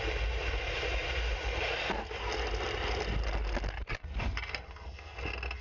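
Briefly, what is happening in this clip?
Skimmer ice boat's runners scraping and rattling over the ice, with wind buffeting the boat-mounted microphone as a heavy rumble.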